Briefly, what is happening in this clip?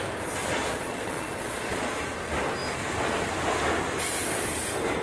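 Double-stack container well cars of a freight train rolling past close by, a steady rumble of steel wheels on rail with clicking over the rail joints and patches of high-pitched wheel squeal.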